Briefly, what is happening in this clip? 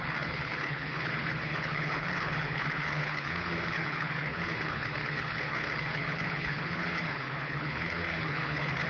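Dromida Ominus quadcopter's electric motors and propellers buzzing steadily, picked up close to the rotors by its onboard camera, the pitch wavering slightly as the throttle shifts.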